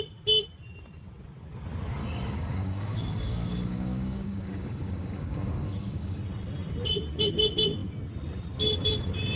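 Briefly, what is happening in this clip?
Auto rickshaw engine running under the rider, its pitch rising and falling as it speeds up and slows in traffic.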